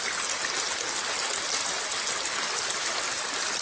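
Steady rushing hiss with light scattered crackles, like running water.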